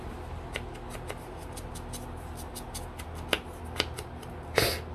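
Light crafting handling at a tabletop: scattered small clicks and taps from a paper label and a foam ink blending tool, with a short brushing scrape about five seconds in. A low steady hum runs underneath.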